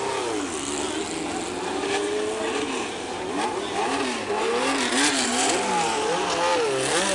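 Vintage Formula One car engines running and being revved, the pitch swooping up and down with repeated throttle blips.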